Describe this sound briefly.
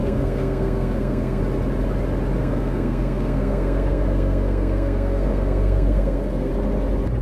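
Motor vehicle engine running steadily while driving along a rough country road.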